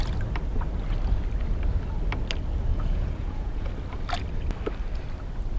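Wind rumbling on the microphone of a sea kayak, over water moving against the plastic hull. A few faint, short clicks and taps come at scattered moments, from bait and tackle being handled.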